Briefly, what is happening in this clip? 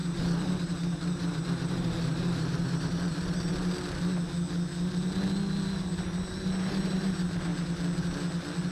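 Quadcopter's four brushless motors and propellers running steadily in flight, a low drone whose pitch shifts a little as the throttle changes.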